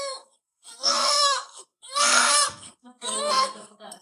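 Newborn baby crying in a run of short wails, each under a second and rising then falling in pitch, the middle ones loudest.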